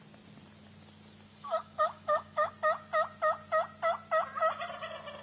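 Turkey yelping: a run of about eleven evenly spaced two-note yelps, roughly three a second, that starts nearly two seconds in and ends in a fainter trailing run.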